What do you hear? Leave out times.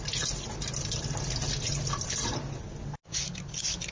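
A vegetable peeler scraping along a white radish in quick strokes.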